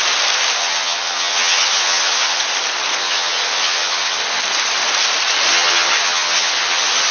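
A soft, steady hiss like light rain, with faint crackles through it; it starts to fade near the end.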